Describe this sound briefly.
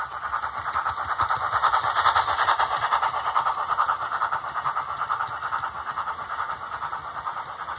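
Hornby OO-gauge model steam locomotive and its coaches running around the layout.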